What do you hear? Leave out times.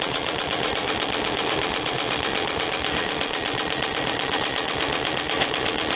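Compact track loader's engine running steadily.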